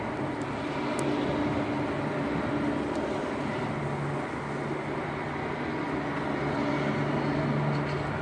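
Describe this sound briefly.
Emergency vehicle siren wailing.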